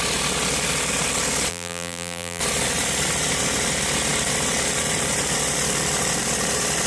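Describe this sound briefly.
Pressure washer's engine running steadily under the hiss of water jets from a rotary Sprintjet surface cleaner spraying a concrete path. The hiss changes in tone now and then as the cleaner moves over the surface.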